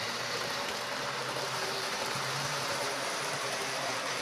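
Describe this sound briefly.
Bachmann HO-scale model trains running around the track.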